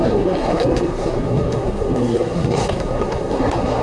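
Indistinct background voices over steady outdoor noise, with sharp clicks a little under three seconds in and again near the end.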